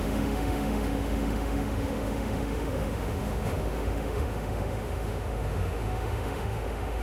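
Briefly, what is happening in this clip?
Gleaner S77 combine running under load as it picks up and threshes swathed oats: a loud, steady machine drone with a low engine rumble and a constant whine.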